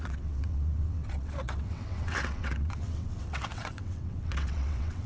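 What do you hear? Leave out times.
Plastic blister-card toy packages clicking and rattling as they are flipped through on metal pegboard hooks, in irregular handling clicks over a steady low rumble.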